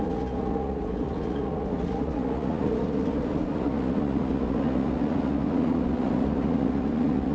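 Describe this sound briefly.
Volvo B7TL double-decker bus's 7-litre six-cylinder diesel and ZF automatic gearbox running under way, heard inside the upper deck.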